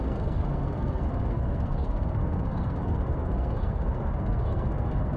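Wind buffeting a bicycle-mounted action camera's microphone while riding, a steady rushing noise heaviest in the low end, with a faint rapid ticking above it.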